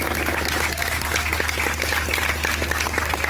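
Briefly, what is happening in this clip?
A crowd applauding, many hands clapping at once, over a steady low hum.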